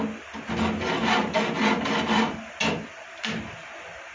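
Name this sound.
file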